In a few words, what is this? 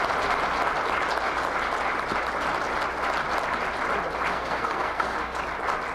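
applause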